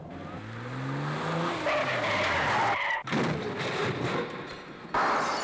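Car engine speeding up with a rising note, then tyres skidding and screeching, followed by a crash. A second sudden loud burst near the end comes as the windscreen shatters.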